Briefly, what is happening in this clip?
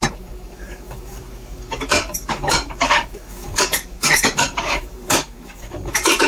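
Metal clicking and clinking of a spanner turning a bolt into the table frame.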